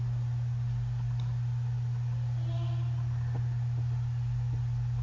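A steady low hum runs throughout, with a few faint clicks.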